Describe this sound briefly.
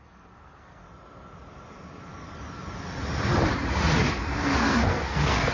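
An electric train passing close by at speed.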